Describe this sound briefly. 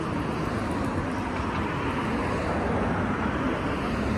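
City road traffic: a steady wash of car and bus noise, swelling as vehicles pass and easing off again.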